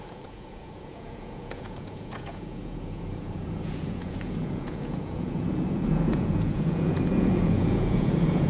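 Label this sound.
keyboard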